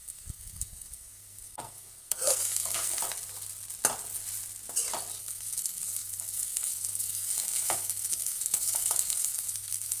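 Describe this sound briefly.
Shallots and green chillies sizzling in oil in an aluminium kadai, with utensil clicks and scrapes against the pan.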